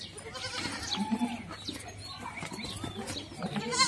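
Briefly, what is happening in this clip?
Goats bleating in a pen, several short calls one after another.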